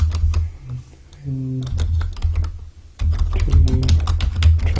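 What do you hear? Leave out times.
Typing on a computer keyboard in two runs of quick keystrokes.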